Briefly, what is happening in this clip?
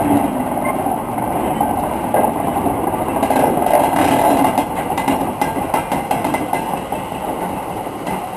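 Short goods train rolling slowly past: wagon wheels clicking over the rail joints.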